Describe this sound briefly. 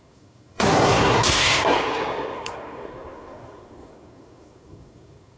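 AR-style rifle with a 16-inch barrel firing.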